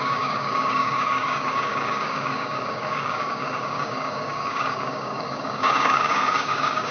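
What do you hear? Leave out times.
Handheld gas blowtorch burning with a steady hiss as its flame heats a silver spoon.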